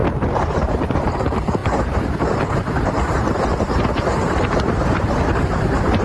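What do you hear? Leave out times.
Wind blowing hard across the microphone, a steady low rush of wind noise.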